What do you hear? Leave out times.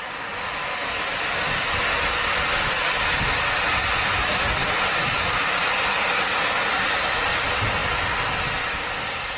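Steam train.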